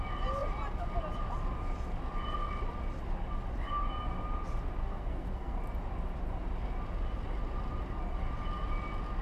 Tallinn-Helsinki ferry
on a sea road to Helsinki
Kelnase, Harju maakond, Estonia, October 2017